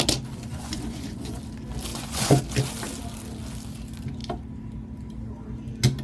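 Plastic bag rustling and crinkling as Hot Wheels die-cast toy cars are handled, with a few sharp clicks of the cars set down on a wooden table and a longer crinkling burst in the middle.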